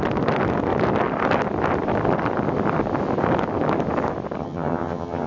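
Strong wind buffeting the camera microphone: a loud, gusty rumble with rapid crackling, easing briefly about four and a half seconds in.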